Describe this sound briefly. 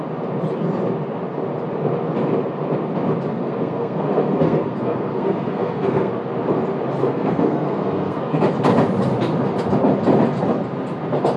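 Running noise heard inside the passenger car of a JR West 227 series electric train: a steady rumble with wheels clacking over rail joints.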